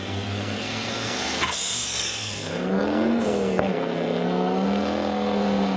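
Audi 90 quattro's turbocharged 2.2-litre 20-valve five-cylinder engine accelerating hard as the rally car passes and pulls away on snow: the revs rise, drop at a gear change about four seconds in, then climb again. A short hiss about two seconds in.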